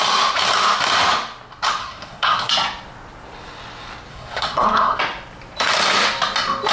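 Ratchet wrench clicking in quick runs, with pauses between strokes, as nylock nuts are tightened onto the hose reel's mounting bolts. The bolts' square necks are stripping in the wood shelf, so the nuts keep turning without cinching up.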